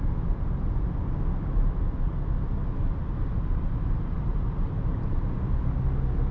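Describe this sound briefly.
Cabin noise of a Range Rover Evoque 2.0 Si4 petrol SUV cruising at highway speed: a steady low drone of tyres on the road and the engine.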